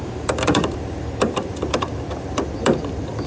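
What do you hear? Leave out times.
Hand tools clicking and tapping on metal under a car's hood as a socket is worked by hand on a hood-vent nut.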